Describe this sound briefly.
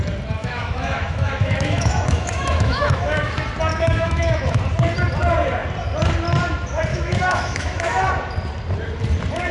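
A basketball being dribbled and bouncing on a hardwood gym floor during play, with repeated short knocks, under many voices of players and spectators talking and calling out.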